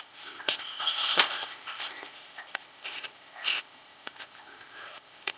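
Handling noises: scattered small clicks, scrapes and rustles at irregular moments, over a faint steady low hum.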